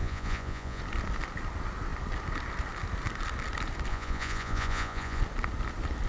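Wind buffeting the microphone of an action camera worn by a running boxer dog: a steady low rumble with irregular light clicks and rattles from the dog's gear as she runs.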